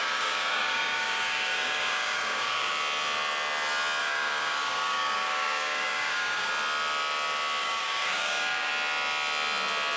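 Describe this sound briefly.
Restored 1960s Powermatic Model 100 thickness planer running and planing a long board: a steady whine of many tones over the noise of the cutterhead cutting the wood.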